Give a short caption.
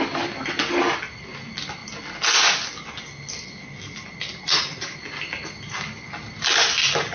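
Close-up crunching of thin, crispy flatbread crackers being bitten and chewed, a series of sharp crackling crunches.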